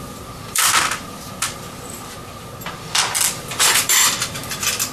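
Small metal light-fixture parts clinking and rattling as they are handled: a sharp clink about a second in, then a cluster of clinks around three to four seconds in.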